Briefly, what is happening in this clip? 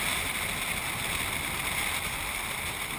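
Wind rushing over a camera microphone mounted on the outside of a moving truck, mixed with tyre and road noise.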